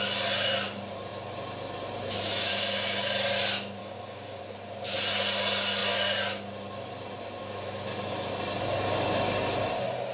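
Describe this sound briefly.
Bench belt grinder's electric motor starting and running with a steady hum while steel is pressed to the belt.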